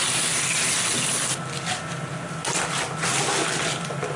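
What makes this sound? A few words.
tap and knife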